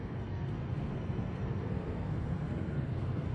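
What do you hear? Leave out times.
Steady roadway traffic noise, an even rumble of passing vehicles.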